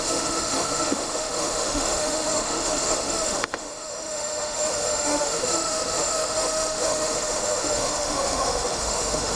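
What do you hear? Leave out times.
Motorcycle engine heard from a camera mounted on the bike.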